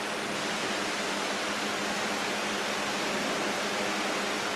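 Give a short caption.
Electric fan blowing a steady rush of air.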